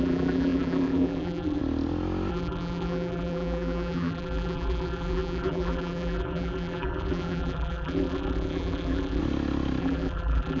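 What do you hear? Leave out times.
KTM 250 EXC-F Six Days single-cylinder four-stroke enduro engine running under load on a trail, its pitch rising and dropping repeatedly as the throttle is opened and shut.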